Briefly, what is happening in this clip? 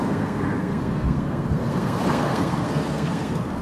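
Steady wash of sea waves with wind noise on the microphone.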